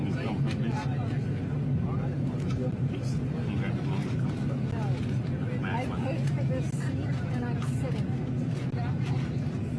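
Steady low hum of an airliner cabin, with people's voices talking over it.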